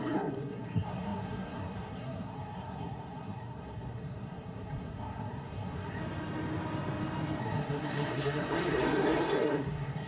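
Diesel locomotive passing with its passenger train, a steady rumble under the sounding of its multi-tone air horn: a short blast at the start, then a long one from about five and a half seconds in that swells and breaks off near the end.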